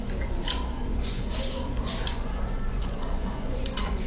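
Close-miked eating sounds: chewing with soft wet mouth clicks and a few sharp ticks of a metal fork against a ceramic plate of spaghetti and meatballs. A low steady hum runs underneath.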